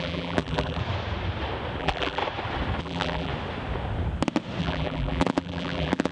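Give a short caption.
Daytime aerial fireworks: shells bursting overhead in a continuous barrage of bangs over steady crackling.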